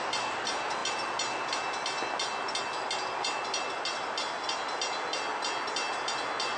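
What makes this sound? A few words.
crossing bell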